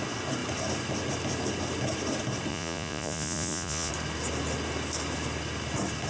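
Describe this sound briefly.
Pen writing on notebook paper: faint scratching in short strokes.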